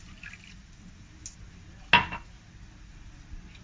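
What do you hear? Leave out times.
Cooking sounds at a nonstick pot on a gas stove: a wooden spoon, a glass lid and a drinking glass knocking and clinking against the pot over cooking meat.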